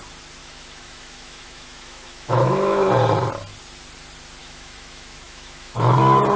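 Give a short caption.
Young male lion roaring, about eight roars in a row.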